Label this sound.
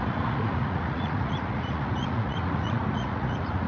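city ambience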